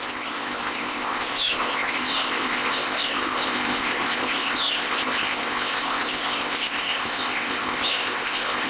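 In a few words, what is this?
waterfall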